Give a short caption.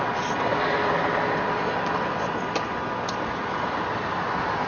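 Freeway traffic passing at speed: a steady rush of tyre and engine noise.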